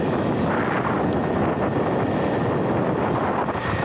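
HBX Destroyer RC car driving fast over a dirt track, heard from a camera mounted on its body: a steady rush of tyre-on-dirt noise and wind on the microphone.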